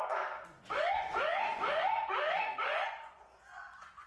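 Loud siren-like whoop through a handheld megaphone: a rising tone that levels off, repeated four times about half a second apart.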